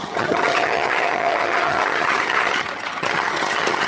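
Congregation applauding, strongest for the first two seconds and then thinning out. A single held tone sounds over the clapping for about a second and a half, starting about half a second in.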